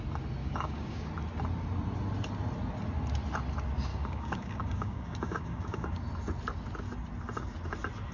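Scattered light clicks and scrapes of a gloved hand screwing a new oil filter on by hand behind the exhaust manifold heat shield, over a steady low background rumble.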